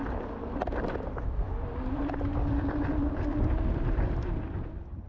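Inmotion L9 electric scooter ridden over rough gravel and dried mud: a dense rumble and rattle from the wheels and frame, with scattered sharp clicks of stones, and a steady motor whine through the middle. The noise eases off near the end.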